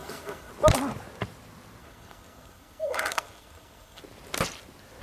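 A person's short strained cries while struggling on leaf litter, with a loud thump and falling cry about a second in, another brief wavering cry around three seconds, and a sharp knock near the end.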